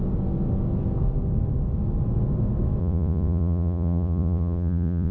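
Renault Mégane 4 RS 280's turbocharged 1.8-litre four-cylinder heard from inside the cabin, accelerating at high speed. It gives a steady engine note over heavy road and wind rumble.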